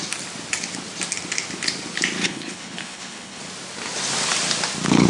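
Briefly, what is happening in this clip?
A cat eating egg from a plastic bowl, with faint wet smacking and clicking of its mouth.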